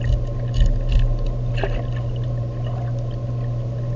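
Underwater sound in a large aquarium: a steady low hum with faint water bubbling and a scatter of small clicks, busiest in the first two seconds, muffled as heard through an underwater camera.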